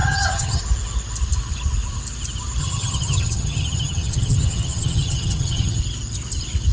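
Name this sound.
rooster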